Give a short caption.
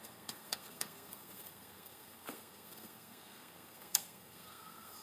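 Quail chicks moving about in shredded-paper bedding in a brooder: a few scattered sharp ticks and taps over a faint hiss.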